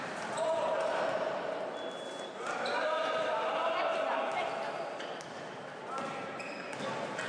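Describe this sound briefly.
Indoor basketball game: the ball bouncing on the hardwood-style court as it is dribbled, sneakers squeaking on the floor, and players and spectators calling out, all echoing in the large hall.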